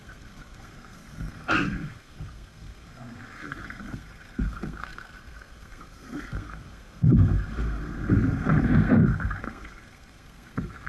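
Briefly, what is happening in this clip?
Kayak paddling: a double-bladed paddle dipping into calm water in irregular strokes.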